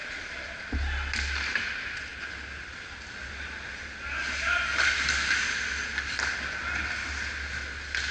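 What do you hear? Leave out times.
Ice hockey play: skates scraping and carving on the ice, with a few sharp clacks of sticks and puck and faint distant voices of players.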